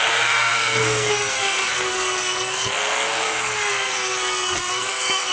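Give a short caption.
Dremel rotary tool with a cutoff wheel running at high speed and cutting off a steel brad nail flush with the wood. Its whine sags and recovers in pitch again and again as the wheel is pressed into the nail.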